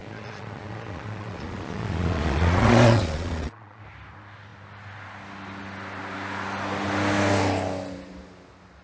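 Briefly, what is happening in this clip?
2022 Porsche 911 Carrera GTS's twin-turbocharged flat-six with sport exhaust in about four separate drive-bys, each swelling to a loud peak as the car passes, and two of them cut off abruptly.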